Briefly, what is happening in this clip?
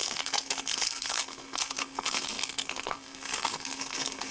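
Foil wrapper of a Furuta chocolate surprise egg crinkling and tearing as it is peeled off by hand, in irregular crackling spurts, over a steady low hum.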